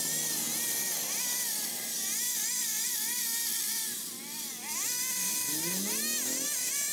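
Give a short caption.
Gas chainsaw running and cutting tree limbs, its engine pitch rising and falling over and over as it is revved and loaded in the wood.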